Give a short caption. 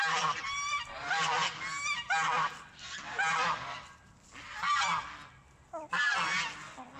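Domestic geese honking repeatedly.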